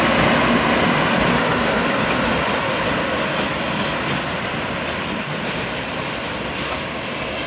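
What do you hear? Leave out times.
A JR Freight EF210 electric locomotive and its container wagons passing.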